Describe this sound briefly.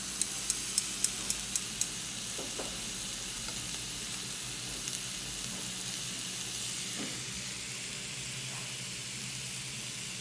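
Meat sizzling on a tabletop barbecue grill, a steady hiss.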